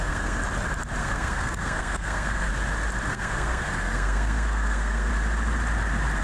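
Fast floodwater rushing down a street, a loud, steady noise, with a heavy low rumble that swells about four seconds in and a few light knocks.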